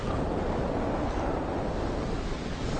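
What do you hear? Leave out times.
Strong wind rushing over the camera microphone in flight through gusty storm air.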